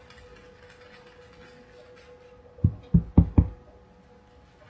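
An ink-blending tool tapped down four times in quick succession, soft knocks about a quarter second apart, a little past halfway, over a faint steady hum.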